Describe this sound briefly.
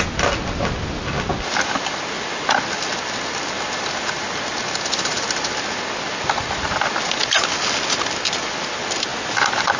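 Hands working small hardware under the sled of an ice-fishing shelter: scattered clicks, scrapes and rustles as nuts and washers are threaded by hand onto stove bolts through the skis.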